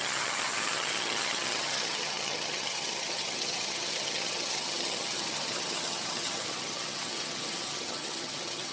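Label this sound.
lawn mower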